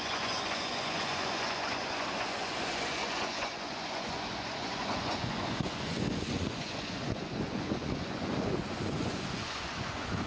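Narrow-gauge railway carriages rolling past on the track with a steady hiss, fading about three and a half seconds in as the train draws away, after which wind buffets the microphone in irregular low gusts.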